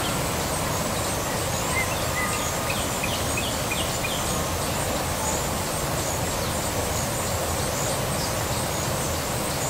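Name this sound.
bird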